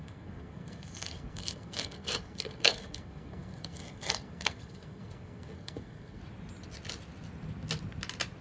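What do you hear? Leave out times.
A kitchen knife cutting a cauliflower head apart on a wooden cutting board: crisp snaps and cracks as the stalks and florets split.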